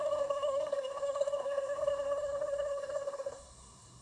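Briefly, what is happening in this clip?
Recorded eagle call.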